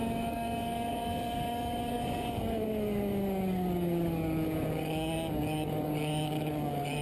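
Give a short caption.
100cc two-stroke go-kart engine running hard under the driver.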